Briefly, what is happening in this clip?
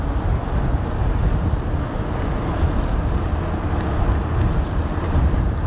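Wind on an action camera's microphone and the rolling rumble of mountain-bike tyres on an asphalt path.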